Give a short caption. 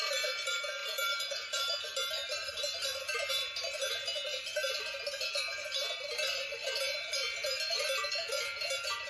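Many cowbells on grazing cattle clanking at once, an unbroken many-voiced jangle of overlapping bells of different pitches.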